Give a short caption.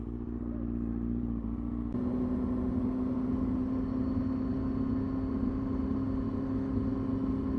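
Kawasaki ZX-6R 636 sportbike's inline-four engine idling, growing slowly louder.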